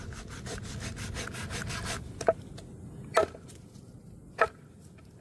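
Meat cleaver cutting goat head meat on a wooden chopping board: a quick run of rasping strokes for about two seconds, then four sharp chops about a second apart.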